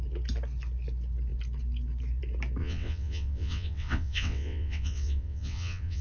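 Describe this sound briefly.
A person chewing mouthfuls of beef and broccoli, with scattered small wet clicks of eating, over a steady low hum.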